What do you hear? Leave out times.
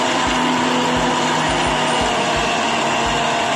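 Countertop blender motor running steadily at full speed, whirring as it blends a milky drink in its jug.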